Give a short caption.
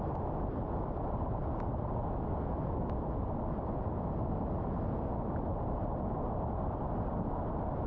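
Steady road and engine rumble of a car driving along, even and unchanging throughout.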